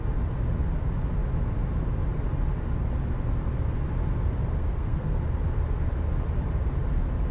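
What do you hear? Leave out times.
Inside the cabin of a 2012 BMW 535i (F10) cruising on a highway: a steady low rumble of tyres and wind.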